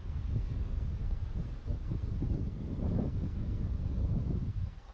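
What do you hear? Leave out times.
Wind buffeting the microphone with rustling leaves.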